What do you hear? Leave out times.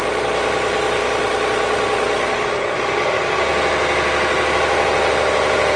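A Volvo B12B bus's DH12E 12-litre six-cylinder diesel idling steadily.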